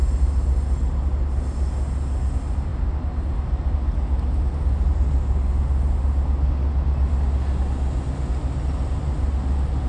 Kinzie St., Chicago IL - distant trains and traffic
IL, USA, 21 August 2009, 17:20